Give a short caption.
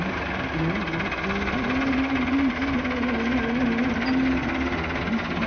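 Tractor diesel engine running steadily while harvesting corn.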